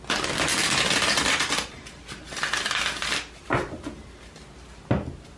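A tarot deck being shuffled by hand in two bursts of rustling, the first longer and louder. Then two short, sharp knocks about a second and a half apart.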